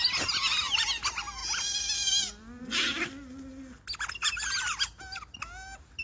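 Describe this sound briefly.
Otters squeaking and chirping in several rounds of high-pitched calls that bend up and down, a few with lower, wavering tones mixed in.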